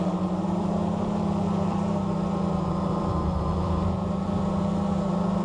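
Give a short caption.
Blade 350 QX3 quadcopter's four electric motors and propellers running in flight, heard from the camera mounted on the craft.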